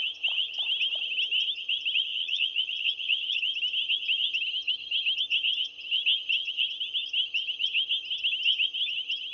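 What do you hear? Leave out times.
A steady chorus of night insects: a high-pitched, rapidly pulsing trill.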